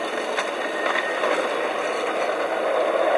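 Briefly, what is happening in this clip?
A 5-inch gauge ride-on miniature train running past on its track: a steady rolling rumble of the wheels on the rails, growing louder as it comes close, with a few sharp clicks along the way.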